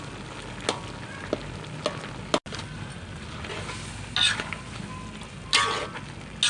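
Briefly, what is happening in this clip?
A stir-fry sizzling in a wok as a metal spatula turns it.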